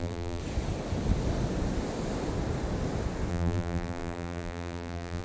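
Surf breaking steadily on a sandy beach in a rough sea, with wind buffeting the microphone.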